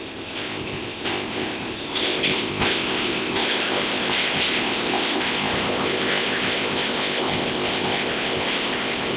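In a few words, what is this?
subway train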